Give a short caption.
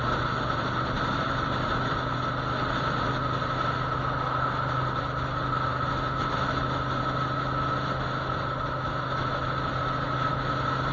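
Motorcycle engine running steadily at cruising speed, with wind rush over it.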